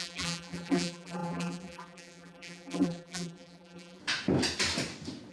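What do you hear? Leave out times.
An older dog and a big pit bull puppy play-fighting.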